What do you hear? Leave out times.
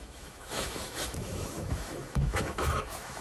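Scattered handling noises.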